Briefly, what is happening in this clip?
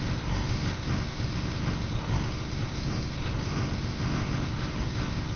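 Loud, steady rumbling noise, through which a siren wails faintly, its pitch slowly rising and falling several times.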